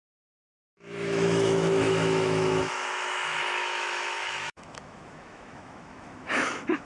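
Motor vehicle engine and road noise, a steady hum with hiss, starting about a second in and cutting off suddenly a little past the middle. Quieter outdoor background follows, with a few short loud sounds near the end.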